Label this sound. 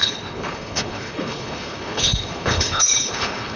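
wrench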